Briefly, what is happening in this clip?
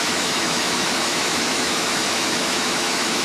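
Jar filling and packing line running: a loud, steady rushing hiss of factory machinery and conveyors.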